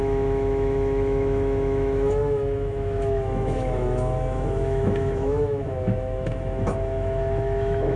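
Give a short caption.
Engine-driven hydraulic crane running with a steady whine over a low rumble.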